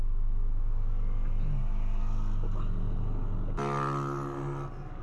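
Four-cylinder engine of a 2008 VW Polo 1.6 heard from inside the cabin, idling with a steady low hum. About three and a half seconds in, the sound changes abruptly to the engine running while the car is under way, a steady droning tone.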